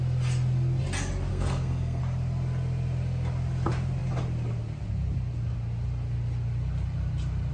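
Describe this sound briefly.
Engine of a small farm utility vehicle running steadily as it tows a metal calf-transport box.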